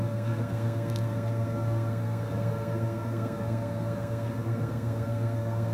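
Steady low mains hum with fainter higher tones above it, from a toroidal power transformer running a bench power supply under about a 2 amp load.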